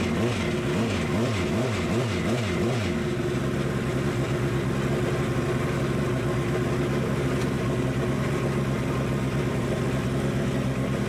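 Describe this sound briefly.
Drag-racing motorcycle engine running at a steady idle.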